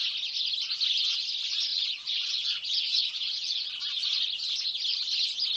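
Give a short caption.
A flock of sparrows chirping: many overlapping calls run together into a dense, unbroken chatter.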